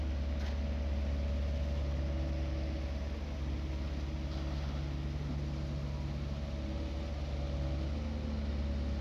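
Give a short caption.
SANY hydraulic excavator's diesel engine running steadily, its pitch shifting slightly as the machine works, over a deep low rumble.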